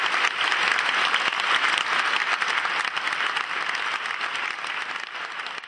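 Audience applauding, a dense patter of many hands clapping that gradually dies away in the last couple of seconds.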